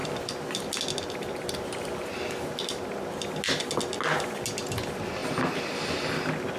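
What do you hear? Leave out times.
Small repair tools, a plastic spudger and tweezers, tapping, clicking and scraping against a smartphone's plastic frame and internal parts. Scattered sharp clicks come throughout.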